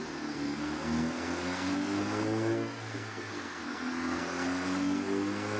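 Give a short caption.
Volkswagen MK6 GTI's tuned turbocharged 2.0-litre four-cylinder, with APR Stage II software and a custom 3-inch stainless catless exhaust, revving up on a chassis dyno.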